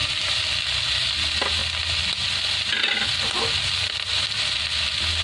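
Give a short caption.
Pork belly pieces frying in hot oil in a wok with chopped onion, garlic and bell pepper, a steady sizzle throughout.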